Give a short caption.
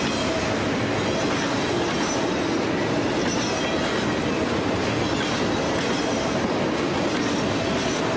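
Freight cars of a long mixed freight train rolling steadily past close by: a continuous rumble and clatter of steel wheels on the rails, with a faint high wheel squeal.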